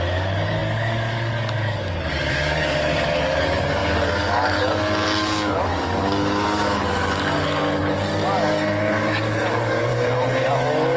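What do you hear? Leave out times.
A pack of Hornet-class four-cylinder stock cars racing on a dirt oval, several engines overlapping and rising and falling in pitch as the cars lift and accelerate through the turns.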